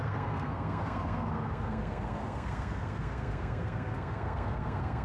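Steady outdoor rumble and hiss with no distinct events.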